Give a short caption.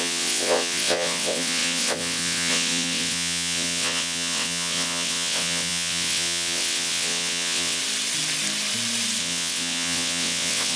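A metal ladle scrapes and clicks against a steel wok.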